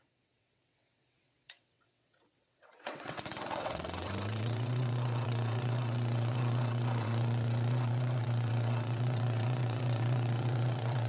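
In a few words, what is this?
plate compactor engine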